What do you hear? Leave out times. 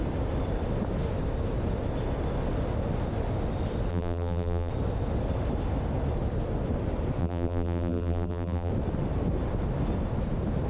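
Steady wind buffeting a GoPro camera's microphone on the roof of a moving car, over the rumble of the car's tyres on the road.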